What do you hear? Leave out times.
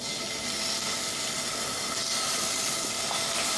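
Steak searing in hot olive oil in a cast iron skillet, held on its edge to brown the side.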